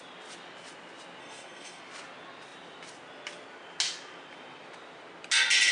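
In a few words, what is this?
brush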